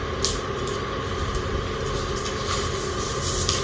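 Steady low room hum with a faint constant tone, and a few faint light clicks.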